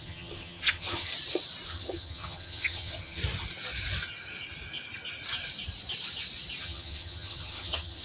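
Insects keep up a steady high-pitched drone. Over it come scattered small clicks and soft smacks as rice is eaten by hand from a clay plate.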